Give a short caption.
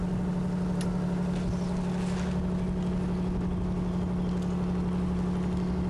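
Fishing boat's engine running steadily under way, a loud, unchanging drone. A few faint knocks and clatter sound over it.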